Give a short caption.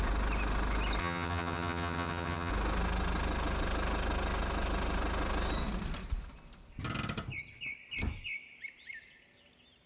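Tractor engine running steadily.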